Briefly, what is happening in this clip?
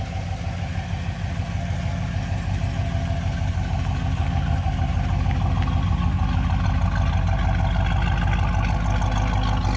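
1970 Oldsmobile Rallye 350's 350 cubic-inch V8 idling steadily through its dual exhaust.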